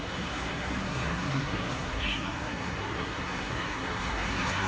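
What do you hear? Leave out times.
Road traffic noise: a steady rumble of passing vehicles that swells louder a couple of times.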